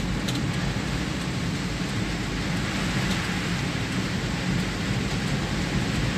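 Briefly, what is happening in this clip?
Steady car-cabin noise of a car driving on a wet road in heavy rain, the rain beating on the car.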